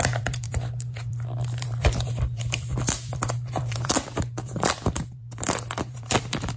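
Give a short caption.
Packaging of a Blu-ray box set being torn open and crinkled by hand. A dense run of sharp rips and crackles gives way to quieter handling.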